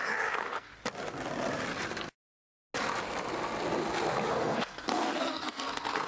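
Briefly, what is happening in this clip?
Skateboard wheels rolling loudly over rough concrete, with several sharp clacks of the board striking the ground and a concrete ledge.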